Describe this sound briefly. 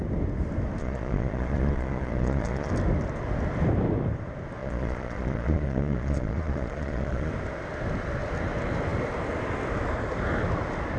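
Wind noise buffeting the microphone of a camera on a moving bicycle: a loud, steady rushing.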